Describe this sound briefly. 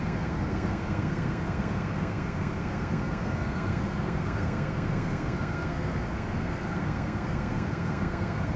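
Belo Horizonte metro electric train running: a steady low rumble with a thin, constant whine on top.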